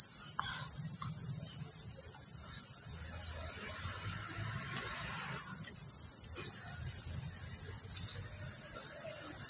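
Steady, high-pitched drone of an insect chorus, unbroken throughout, over a low rumble.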